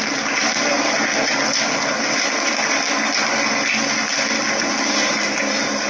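A steady low mechanical hum under a hissy background, with scattered short clicks.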